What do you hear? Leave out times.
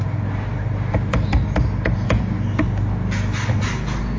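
Computer keyboard being typed on: a run of irregular, sharp key clicks over a steady low hum.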